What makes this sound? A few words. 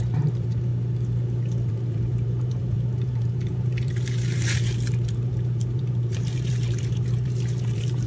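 plastic bag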